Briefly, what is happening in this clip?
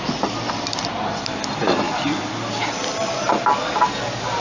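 Restaurant dining-room ambience: a murmur of voices with scattered short clinks and knocks of dishes and cutlery on a table.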